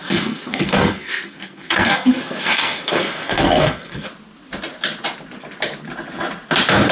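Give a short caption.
A cardboard box being opened.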